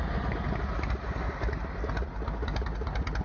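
1987 Harley-Davidson Softail Custom's 80-cubic-inch Evolution V-twin, breathing through a Mikuni carburetor and Hooker long-shot dual exhaust, catches right at the start and settles into a steady idle with the loping Harley beat.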